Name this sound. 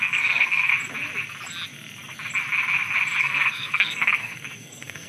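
frogs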